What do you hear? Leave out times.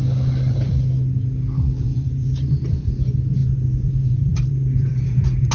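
A steady low hum over rumbling wind noise on the microphone.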